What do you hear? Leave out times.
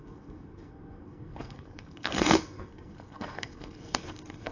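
Clear plastic shrink wrap being torn and pulled off a cardboard trading-card box, crinkling in irregular bursts with a few sharp crackles.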